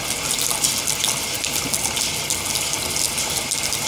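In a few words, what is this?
water tap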